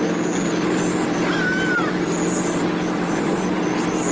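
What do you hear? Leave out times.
Outboard boat motor idling steadily, an even low hum.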